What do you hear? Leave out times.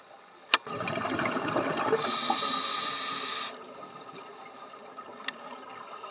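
Scuba regulator breathing heard underwater.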